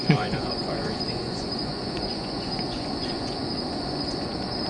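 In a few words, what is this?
insects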